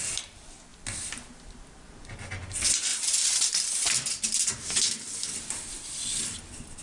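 Irregular scratchy strokes and rustling of hand work at a cabinet panel while measuring and marking hole positions, busiest around the middle.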